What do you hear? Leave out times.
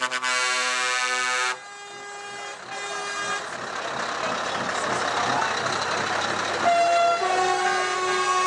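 Scania trucks' multi-note air horns blowing.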